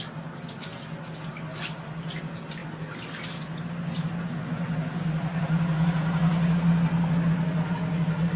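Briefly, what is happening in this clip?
Water sloshing and splashing in a large plastic tub as a macaque swims and rolls about in it.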